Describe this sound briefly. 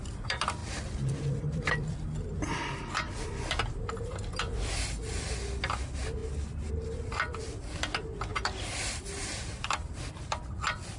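Steel combination spanner working the mounting bolts of a motorcycle oil pump: a string of irregular sharp metal clinks as the wrench is fitted, turned and refitted on the bolt heads. A low rumble runs underneath.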